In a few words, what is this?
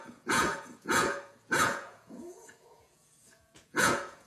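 dog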